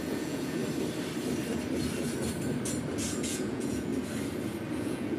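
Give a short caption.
Double-stack intermodal container train rolling past at close range: a steady rumble of steel wheels on rail with a rapid clickety-clack.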